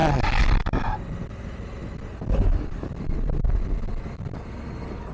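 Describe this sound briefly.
Honda Africa Twin motorcycle under way.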